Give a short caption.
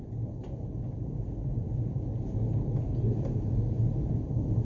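A steady low hum.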